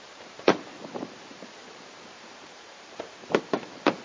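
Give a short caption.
Fireworks display.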